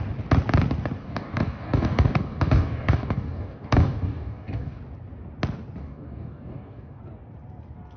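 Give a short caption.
Aerial fireworks shells bursting in a rapid, dense barrage of bangs.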